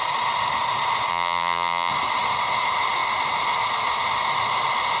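A steady, even hiss at a constant level, with no breaks or knocks.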